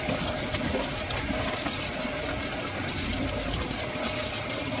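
Kitchen faucet running into the sink as taro leaves are rinsed under it, a steady splashing rush of water.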